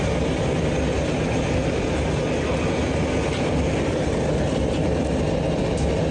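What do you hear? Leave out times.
Commercial gas wok burner running full blast with a steady loud roar, under an iron wok of chicken that sizzles and bubbles in its sauce as it is stir-fried.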